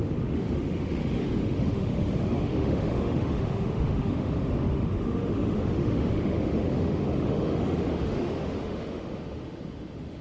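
Wind buffeting the microphone over the wash of sea water, a steady rushing noise that eases off near the end.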